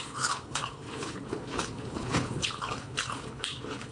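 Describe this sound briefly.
Close-miked chewing and crunching of a candy apple, the red hard-candy coating and the apple flesh beneath it, with dense crackles and clicks throughout and two louder moments.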